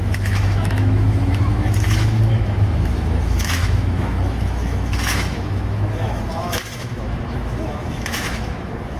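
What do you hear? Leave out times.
Military drill team's rifle drill.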